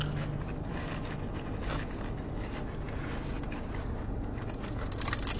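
Close chewing and irregular crunching of burritos with tortilla chips stuffed inside, with crinkling of the foil wrappers.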